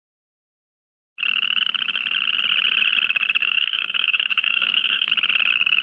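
Western chorus frogs calling, several overlapping rapid trills like fingers run along a comb's teeth, starting about one and a half seconds in after a moment of silence.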